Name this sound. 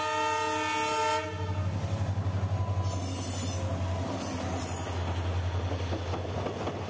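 train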